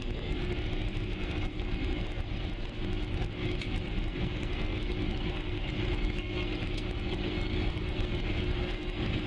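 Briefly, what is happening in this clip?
Steady jet engine and cabin noise inside a Boeing 767-300ER as it taxis, with a constant low hum and a steady drone underneath.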